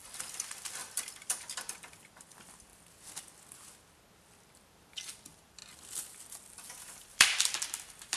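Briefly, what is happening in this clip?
Dry dead branches snapping and crackling as brush is handled.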